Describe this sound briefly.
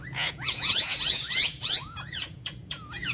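Indian ringneck parakeets chattering and squawking: dense bouts of short, sharp, sliding high-pitched calls, broken by brief lulls.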